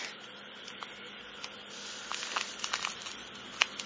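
Soft crinkling and a few faint sharp ticks from a paper omikuji fortune slip being unfolded and handled, over a steady high-pitched hiss.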